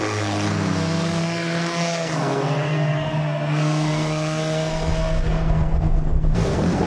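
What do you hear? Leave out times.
Engines of two vehicles driving past at speed on a gravel road, one of them a lifted Honda Civic. Their pitch falls as they go by, and they keep running as they pull away.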